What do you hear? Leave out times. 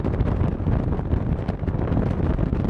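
Wind buffeting the microphone over the low rumble of a four-wheel-drive vehicle driving across desert sand.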